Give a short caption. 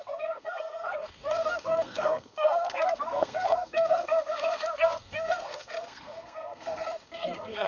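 A pack of rabbit hounds baying in a dense, overlapping chorus of quick, repeated calls: the sign of the hounds running on a rabbit's scent.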